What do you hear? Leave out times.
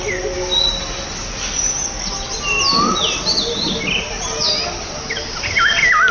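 Several birds chirping and calling, many short falling whistles overlapping.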